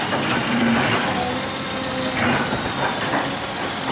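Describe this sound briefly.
Komatsu PC200 hydraulic excavator's diesel engine running steadily while the bucket digs, with a few short knocks and scrapes of soil and broken paving against the bucket.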